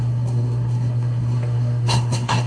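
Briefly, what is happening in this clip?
Wooden spatula stirring king oyster mushrooms braising in sauce in a pan, knocking against the pan.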